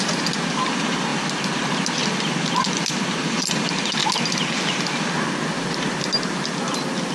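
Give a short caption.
Climbing hardware on a rope rig clinking, with scattered sharp clicks and scrapes against the palm trunk as the climber moves, over a steady outdoor hiss.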